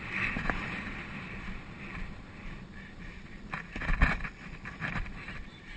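Wind rumbling on the microphone of a camera carried on a galloping polo pony, with irregular knocks from hooves and tack. About four seconds in comes a sharp crack, the loudest sound, as the polo mallet strikes the ball.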